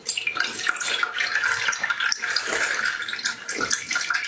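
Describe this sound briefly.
Close-up crunching of a block of frozen blue ice being bitten and chewed.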